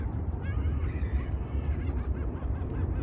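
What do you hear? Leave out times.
A flock of migratory waterbirds calling.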